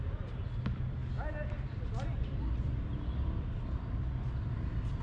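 A basketball bouncing on an outdoor hard court, a few sharp knocks, with players calling out briefly between about one and a half and two and a half seconds in, over a steady low rumble.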